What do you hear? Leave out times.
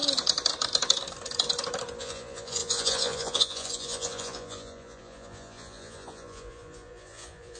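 Electric hand mixer running, its beaters churning cookie batter in a plastic bowl.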